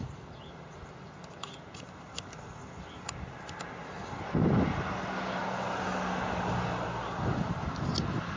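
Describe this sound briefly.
A steel hammer taps repeatedly on the steel pin and shift stub of an NV4500 shifter lever, which lies on a wooden bench.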